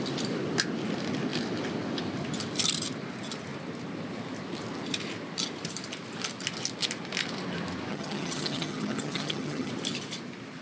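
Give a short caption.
Camping gear being handled: scattered clicks, rattles and scrapes.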